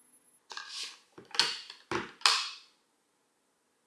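Handling noise from an AirPods Pro 2 charging case and its cardboard packaging being unboxed: a soft rustle, then three sharper plastic-and-card clacks and scrapes, the last the loudest, stopping about three seconds in.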